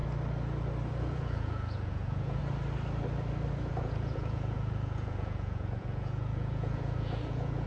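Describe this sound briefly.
Small motor vehicle engine, likely a motorbike, running at changing speed with its pitch stepping up and down.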